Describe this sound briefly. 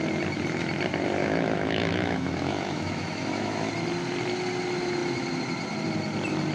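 Turbocharged, fuel-injected Toyota 20R four-cylinder engine of a custom Toyota 4x4 running at low revs while crawling over rock, its pitch rising and falling slightly with the throttle.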